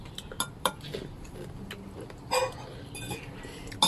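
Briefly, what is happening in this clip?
Metal forks and spoons clinking and scraping against a plate and a bowl in a few scattered short clinks.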